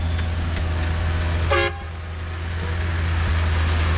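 A miniature-railway diesel-outline locomotive gives one short horn toot about two seconds in, over a steady low rumble. The train's running noise grows louder as it draws near.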